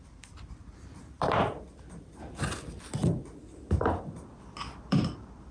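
About five light knocks and taps on a wooden board as soft cookie rounds are handled, filled and set down in stacks; the loudest comes about one and a half seconds in.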